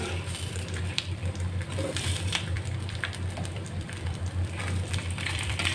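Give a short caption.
Oil sizzling on an iron tawa around frying rohu fish steaks, with scattered crackles and pops, as a steel slotted spoon lifts the pieces off the pan. A steady low hum runs underneath.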